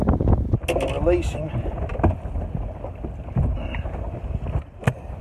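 Wind buffeting the microphone with a steady low rumble, with brief low voices about half a second in and a single sharp click about four and a half seconds in.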